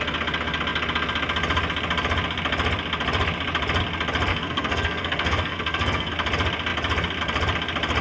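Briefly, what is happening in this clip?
Ace 550 DI tractor's diesel engine running, with the tractor stuck in deep mud.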